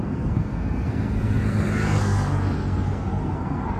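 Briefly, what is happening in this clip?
Road traffic on a multi-lane city road: a steady hum of engines and tyres.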